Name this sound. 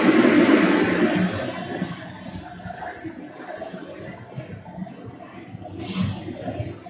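chalk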